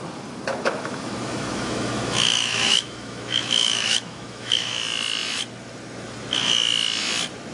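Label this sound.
bench buffer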